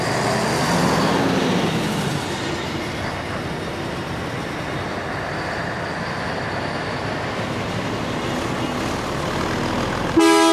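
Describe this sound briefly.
Vintage buses and coaches driving past one after another, their diesel engines running and swelling as each one passes.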